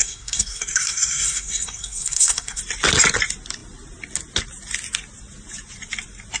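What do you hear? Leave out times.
A utility knife blade cutting into a bar of soap: soft scraping with scattered sharp cracks and clicks, a few of them much louder than the rest.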